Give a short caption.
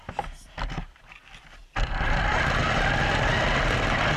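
RC car driving: scattered clicks and knocks.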